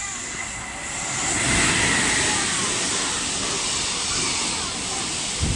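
JR Freight EF210 electric locomotive passing at speed under load, its traction motors working hard with a faint steady whine over the noise of the run, loudest as it goes by about one and a half seconds in. The rolling noise of the container wagons follows, with a few wheel knocks near the end.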